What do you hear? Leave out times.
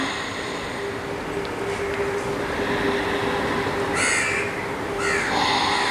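Ujjayi breathing.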